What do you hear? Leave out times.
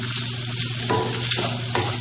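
Diced bacon and Portuguese linguiça sausage sizzling as they fry in a pan.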